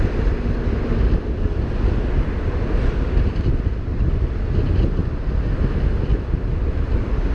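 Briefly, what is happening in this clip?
Steady wind buffeting a car-mounted action camera's microphone at freeway speed, over the rush of tyres and road noise from the moving car and the traffic around it.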